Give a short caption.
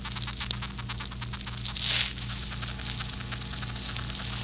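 Leaf-cutter ant stridulating, moving its abdomen backwards and forwards to make a rapid, scratchy train of ticks, picked up through a plate microphone with a bit of hiss. It is the ant's alarm call while buried under soil, calling its nestmates to dig it out.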